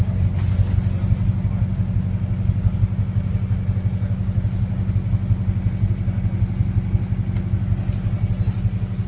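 Double-decker bus engine running, a steady low drone with a fast, even throb, heard from inside the upper deck.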